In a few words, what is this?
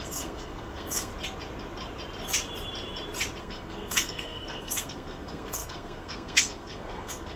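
cat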